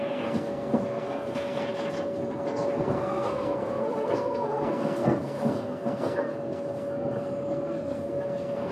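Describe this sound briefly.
Interior running noise of a Translohr rubber-tyred guided tram on the move.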